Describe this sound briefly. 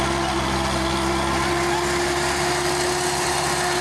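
A Romanian tractor's diesel engine running steadily under load, driving a PTO-powered forage chopper that is being fed maize stalks. It makes a constant, even hum with no change in speed.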